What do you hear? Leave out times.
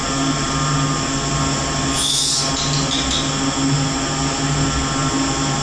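A steady low hum with a few faint steady tones above it, like a running appliance or fan.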